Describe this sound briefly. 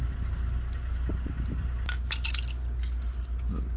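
Small plastic clicks and rattles from the transfer case shift motor's wiring plug and its red retainer being pushed in and handled.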